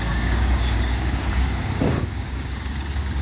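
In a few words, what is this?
truck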